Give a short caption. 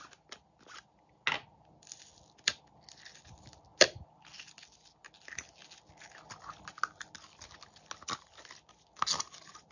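Hands handling a plastic slime container and squeezing stretchy slime out of it: an irregular string of sharp plastic clicks and crackles with sticky squelches.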